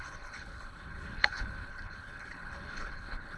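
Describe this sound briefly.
Dynastar Speed Cross Pro skis scraping and carving on a groomed piste, with wind rushing over an action camera's microphone, the noise rising and falling in surges through the turns.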